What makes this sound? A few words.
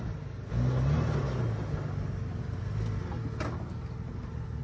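vehicle engine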